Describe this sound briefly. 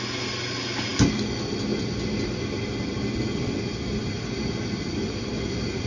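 Bauer forced-air propane heater starting: its fan runs with a steady rush.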